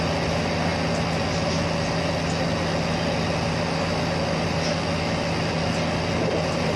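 Steady low mechanical hum of a running motor, with a few faint light clicks as a wire pigeon cage is handled.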